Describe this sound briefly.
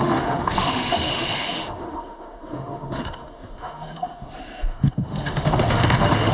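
A scuba diver breathing through a regulator underwater.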